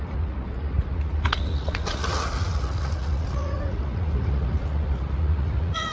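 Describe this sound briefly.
Steady low outdoor rumble.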